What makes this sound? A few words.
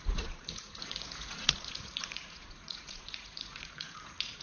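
water splashing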